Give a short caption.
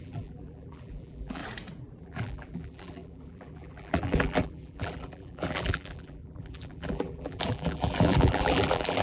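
Plastic packaging crinkling and cardboard snack boxes being handled and torn open by hand.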